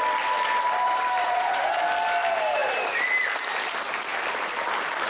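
Audience applauding after a children's dance routine. A few long, drawn-out cheers rise above the clapping in the first three seconds and tail off downward.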